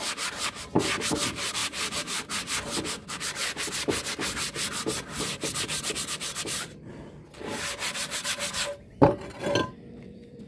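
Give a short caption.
Rust being scrubbed off an old cast-iron pot by hand in fast back-and-forth strokes, stopping briefly several times.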